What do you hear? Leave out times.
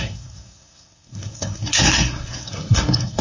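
Golden retriever licking a glass pane, its tongue and muzzle slapping and squeaking on the glass, with sharp knocks and rattles of the pane in its frame.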